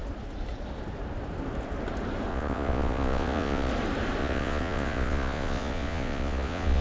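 A car passing on the road. Its tyre and engine noise swells to a peak about three and a half seconds in and then fades, over a low wind rumble on the microphone that grows near the end.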